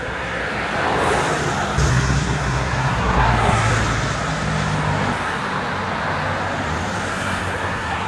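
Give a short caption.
Road traffic passing close by.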